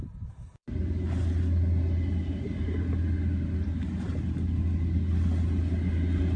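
A vehicle engine idling steadily with a low rumble, starting after a brief dropout about a second in.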